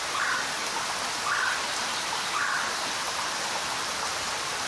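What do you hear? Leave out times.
Steady rain falling, an even hiss.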